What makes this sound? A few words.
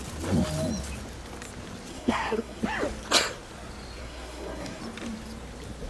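cries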